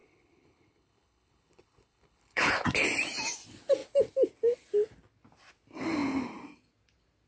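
A dog lying on its side making wheezy play noises: a sudden huff about two and a half seconds in, then a run of five or six short moaning yips, and a longer rough grumble near the end.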